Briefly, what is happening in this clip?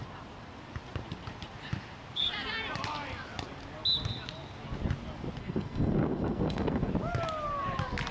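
Volleyball players on a sand court shouting and calling to one another, with sharp slaps of the ball being hit during play.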